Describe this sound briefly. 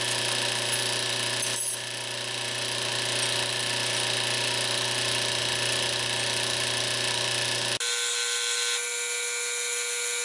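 Steady hum of running shop machinery.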